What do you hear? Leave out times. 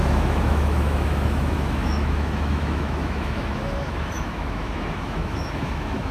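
Yellow passenger cars of a steam excursion train rolling past close by.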